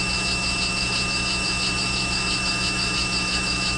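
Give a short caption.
CNC vertical milling machine running, its spindle turning a 0.375-inch end mill at a slowed feed on a light scratch pass over a brass plaque: a steady hum and whine of several held tones.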